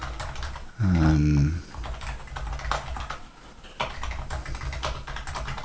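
Fingers typing on a computer keyboard: a quick, uneven run of key clicks, as a git command is entered at the terminal.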